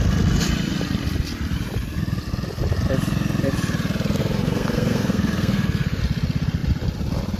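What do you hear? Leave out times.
Dirt bike engine running and revving as the rider crosses rough obstacles, its pitch rising and falling with the throttle.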